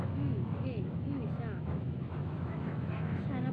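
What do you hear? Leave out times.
Voices talking and calling in the background over a steady low hum.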